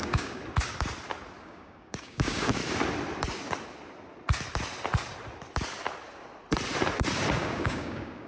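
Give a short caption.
Consumer aerial fireworks going off: a rapid string of sharp bangs from bursting shells, each trailing off.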